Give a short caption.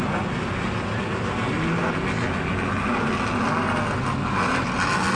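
A pack of old saloon banger-racing cars running round a shale oval together, their engines overlapping in a steady drone.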